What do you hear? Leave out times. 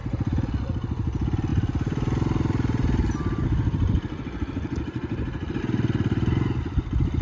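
Bajaj Pulsar RS200's single-cylinder engine running under way, its note rising and falling again and again as the throttle is opened and closed.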